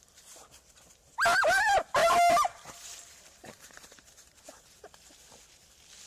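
Beagle harrier hound giving two loud yelping bays in quick succession, about a second in, over leaves rustling underfoot.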